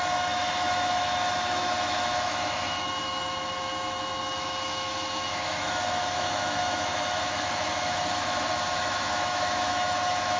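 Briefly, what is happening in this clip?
Antminer S9 Bitcoin miner's cooling fans running at speed: a steady rush of air with several steady whining tones from the fan blades.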